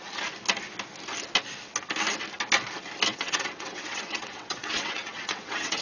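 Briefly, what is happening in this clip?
Steel return spring of an easy-start chainsaw recoil starter being wound by hand, coil by coil, into its plastic guide: a steady stream of small irregular clicks and scratches as the coils slip against each other and the plastic, with the rustle of work gloves.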